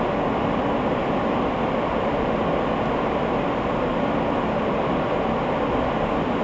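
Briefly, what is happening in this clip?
Inside a New York subway car running through a tunnel: a steady, unchanging rumble of wheels on rail and car body noise.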